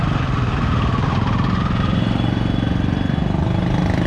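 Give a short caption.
Yamaha R15 M motorcycle's single-cylinder engine running at low speed in slow traffic, its pitch rising and falling, over steady road and wind noise. Short high beeps sound a few times.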